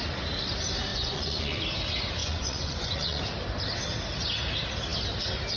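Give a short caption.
Outdoor ambience: birds chirping now and then over a steady low background hum.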